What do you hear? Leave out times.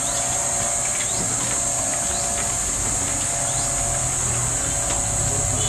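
Outdoor ambience: a steady high-pitched drone like an insect chorus.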